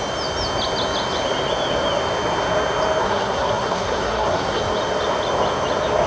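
A 2TE116 diesel locomotive approaching under power, its diesel engine drone growing slowly louder. Small birds chirp in two quick runs of high notes, near the start and again near the end.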